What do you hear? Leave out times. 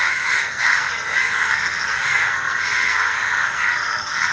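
A dense chorus of many house crows calling over one another.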